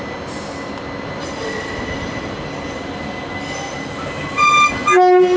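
Class 387 electric multiple unit moving slowly along the platform with a steady rumble and a faint high whine. Near the end it sounds a short two-tone horn toot, a high note and then a low one.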